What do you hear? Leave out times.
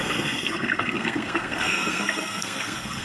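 A scuba diver breathing through a regulator, heard underwater.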